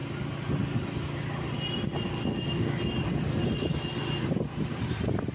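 A motor vehicle's engine running steadily while driving, a low hum under road and wind noise.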